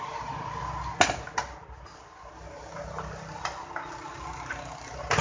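Sharp clicks and knocks of small circuit boards and tools being handled on a wooden workbench, the loudest about half a second in and a cluster near the end, over a steady background hiss.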